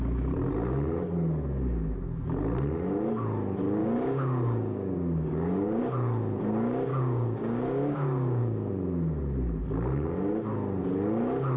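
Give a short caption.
A 2013 Mitsubishi Montero Sport's turbocharged engine, running through an aftermarket turboback exhaust, is revved over and over in park to about 3,000 rpm.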